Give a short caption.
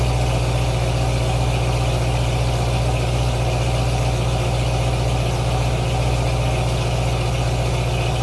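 Chevrolet Corvette C5 Z06's LS6 V8 idling steadily through ARH headers and stock mufflers, a low even idle from the quad tailpipes.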